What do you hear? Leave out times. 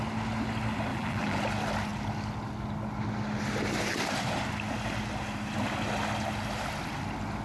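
Small, calm sea waves breaking gently and washing up over a pebbly sand beach.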